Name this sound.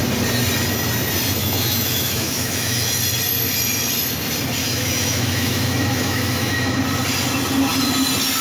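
freight train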